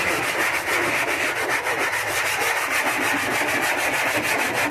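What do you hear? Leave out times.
Hand sanding on the body of a Suzuki Bolan van, an abrasive pad rubbed back and forth over the door sill in rapid, steady strokes to take down old paint and filler.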